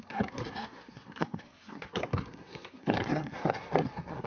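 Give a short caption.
Cardboard Funko Pop box being cut and pulled apart close to the microphone: irregular snips, scrapes, creaks and rustles of the cardboard panels.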